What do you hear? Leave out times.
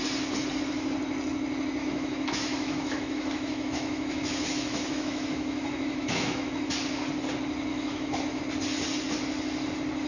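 Pneumatic cup filling and sealing machine running.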